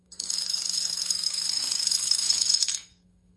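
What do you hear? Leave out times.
A line of blue toy dominoes toppling one after another onto a wooden floor, set off by a cat.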